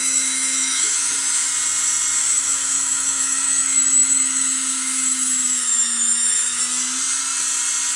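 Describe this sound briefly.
Small corded rotary tool running at high speed with a steady whine while it drills small holes in a model ship's sail.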